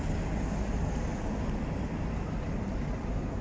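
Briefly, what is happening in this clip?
Steady low rumble of outdoor urban background noise.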